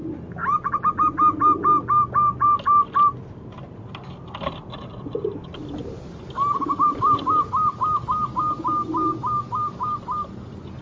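Zebra dove (perkutut) calling: a rapid run of about a dozen short, clipped coo notes at about four a second, then a second, longer run a few seconds later. Softer low coos sound between the runs.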